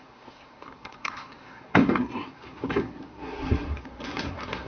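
Handling knocks as an EGO cordless leaf blower is taken down and fitted against a wall hook: one sharp knock about two seconds in, then scattered lighter clicks and knocks.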